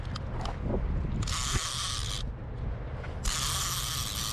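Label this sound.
fishing reel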